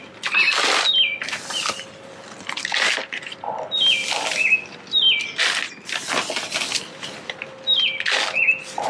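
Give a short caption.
Handfuls of potting soil scooped from a bag and dropped into plastic nursery pots: repeated short rustles and scrapes of soil, bag and pots. Between them a songbird repeatedly sings short phrases of quick falling notes, over a faint steady hum.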